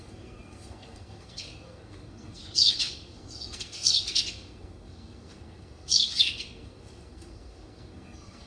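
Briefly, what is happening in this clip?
Small birds chirping: short, high chirps in irregular clusters.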